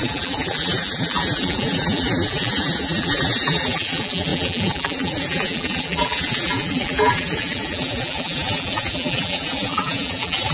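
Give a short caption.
Bacon sizzling and spitting in a cast iron skillet.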